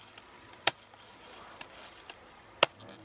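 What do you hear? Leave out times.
Cleaver chopping into the top of a young green coconut to open it.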